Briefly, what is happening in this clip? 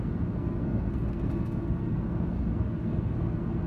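Airbus A330-300 jet engines at takeoff thrust, heard from inside the cabin over the wing. A loud, steady noise with a low hum continues through the takeoff roll, liftoff and initial climb.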